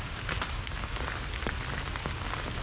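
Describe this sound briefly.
Rain falling on an umbrella overhead: a steady hiss of rain with many sharper single drops striking throughout.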